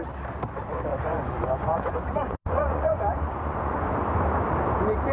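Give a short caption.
Indistinct voices calling out over wind buffeting the microphone.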